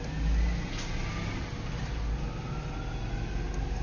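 Background motor-vehicle engine noise with a low rumble, which swells about half a second in, and a pitch that slowly rises.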